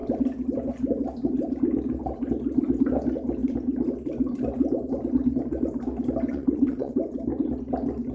Sound effects > Natural elements and explosions
WATRBubl-Samsung Galaxy Smartphone Bubbling, Large Nicholas Judy TDC
Phone-recording, bubbles, large, water